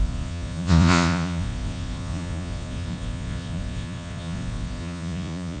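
A brief rush of splashing water about half a second in, fading within half a second, after two dull low thumps, over a steady kitchen background hum.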